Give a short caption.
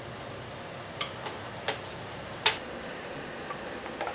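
A few sharp clicks and light knocks from the HOAP humanoid robot's arm and the knife in its gripper as they are guided by hand.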